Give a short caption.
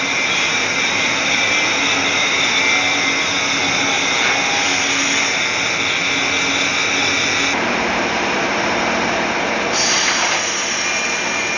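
JR 201 series electric train accelerating away from a station, with the whine of its armature chopper control over wheel and rail noise.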